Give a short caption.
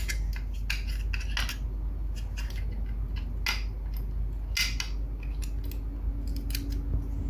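Scattered sharp clicks and snaps of AAA batteries being pushed into the plastic battery compartment of a small door/window contact sensor, against its metal battery contacts.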